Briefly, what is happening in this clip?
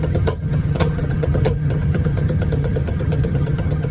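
2002 Chevy Silverado 1500's drivetrain running in gear with the truck up on stands and the driveshaft spinning: a loud, steady hum.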